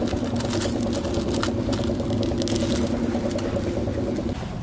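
A steady motor drone that stops shortly before the end, with small crinkles and clicks of a seasoning sachet being torn open over a plastic bowl and a spoon stirring in the bowl.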